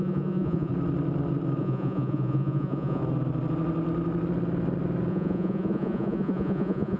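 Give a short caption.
Mini quadcopter's electric motors and propellers droning steadily, heard through the onboard camera.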